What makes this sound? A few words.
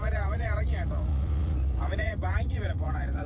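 auto-rickshaw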